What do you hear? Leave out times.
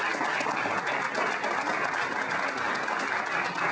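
Audience applauding: sustained, steady clapping from many hands in a hall.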